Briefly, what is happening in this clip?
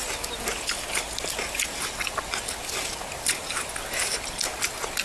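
Close-up eating sounds.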